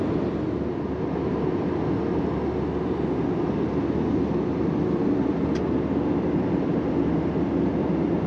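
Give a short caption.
Steady in-flight cabin noise aboard an Airbus A320-232: an even, low rush of airflow and engine noise.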